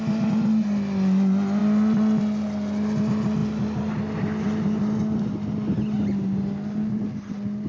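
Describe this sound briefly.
A car engine held at high revs as the car spins donuts on loose lakebed dirt.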